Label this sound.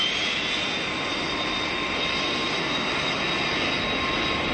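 jet engine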